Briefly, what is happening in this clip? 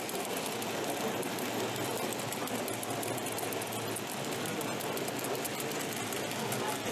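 Model train running along layout track: a steady running noise with fast clicking of the wheels over the rail joints.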